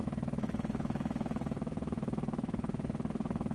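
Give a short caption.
Helicopter engine and rotor noise heard from inside the cabin in flight: a loud, steady drone with a low hum.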